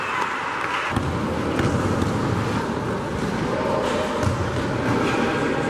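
Live sound of an indoor amateur basketball game: players' and spectators' voices over a steady background noise, with a basketball bouncing on the court.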